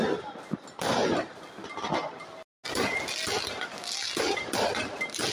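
Aerial fireworks going off: a bang at the start and another about half a second in. After a brief gap, a quick run of pops and bangs follows.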